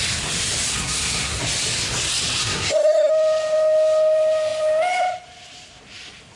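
Steam locomotives working a train past at close range: loud steam exhaust and hiss, then about three seconds in a steam whistle sounds one long note for about two and a half seconds, stepping up slightly in pitch just before it cuts off. Afterwards the exhaust carries on much quieter.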